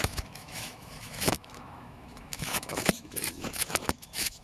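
Handling noise from a phone being moved and propped up: irregular clicks, knocks and short scrapes against the foil-covered stove.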